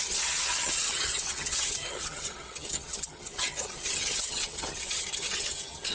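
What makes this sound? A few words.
handling noise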